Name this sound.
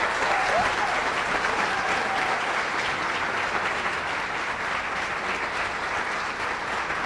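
applause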